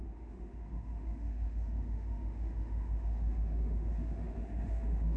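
V/Line N-class diesel-electric locomotive approaching slowly, its engine rumble growing steadily louder as it draws near.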